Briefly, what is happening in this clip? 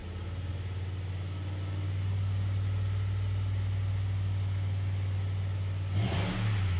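2005 Nissan Armada's V8 engine idling steadily just after starting.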